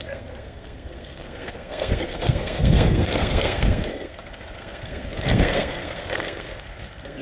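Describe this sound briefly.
Airsoft rifle firing full-auto.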